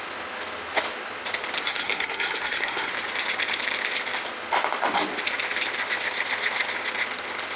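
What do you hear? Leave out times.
A thin metal rod stirring and scraping a thick mix of clear resin and powder around a small plastic cup, in stretches.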